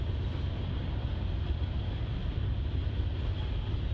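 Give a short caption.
Freight train rolling past.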